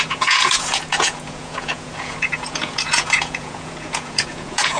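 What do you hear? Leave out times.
Metal banana plugs clinking and clicking, irregular and scattered, as they are handled and pushed into an amplifier's speaker binding posts.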